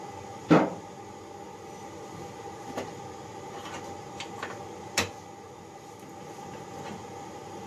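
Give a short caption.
Steel tools and engine parts clanking on a steel workbench as a connecting rod and wrench are handled.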